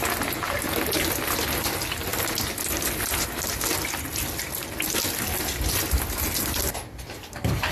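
Water from a garden hose spraying and splashing onto plant leaves, a steady hiss with spattering, which stops about seven seconds in.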